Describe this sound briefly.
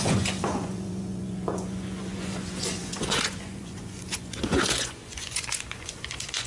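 Household objects being handled and set down: scattered clinks, knocks and clatters like dishes and cutlery, some sharp and loud, at irregular intervals.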